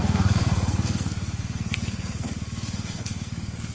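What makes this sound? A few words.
engine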